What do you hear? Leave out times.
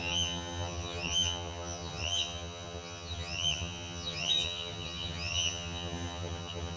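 Swallow-tailed kites calling.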